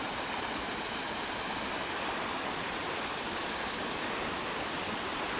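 Small mountain stream cascading over rocks into a pool: a steady rushing of water.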